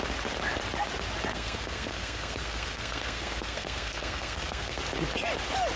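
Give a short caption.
Steady rain falling on leaves and rock, an even hiss dotted with many sharp ticks of single drops striking.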